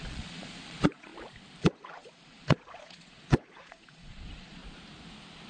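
Catfish clonk struck on the water four times, just under a second apart, each strike sharp and loud, followed by steady water noise.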